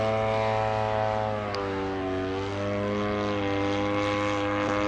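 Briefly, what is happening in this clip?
Engine and propeller of a radio-controlled aerobatic model plane buzzing as it flies overhead.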